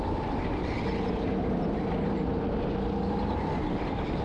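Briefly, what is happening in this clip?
Go-kart engine running under load, heard onboard, its pitch rising and falling smoothly as the throttle opens and closes through corners.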